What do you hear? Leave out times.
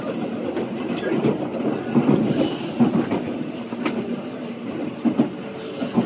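Train running along the track, heard from inside the passenger car: a steady rumble with irregular knocks and clacks from the wheels on the rails.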